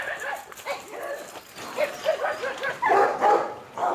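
Dogs barking and yelping, a string of short calls with the loudest about three seconds in.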